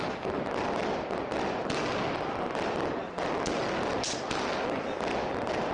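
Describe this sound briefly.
Fireworks going off in a dense, unbroken barrage of overlapping bangs and crackling from aerial bursts and firecrackers.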